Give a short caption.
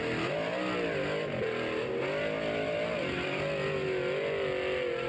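Rock bouncer's small-block Chevy V8 revving hard over and over, its pitch swinging up and down repeatedly as the buggy claws its way up a steep dirt hill.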